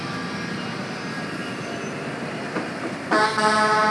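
Tow truck horns honking: a short blast at the start and a longer one, about a second, near the end, over the steady sound of the passing trucks' engines.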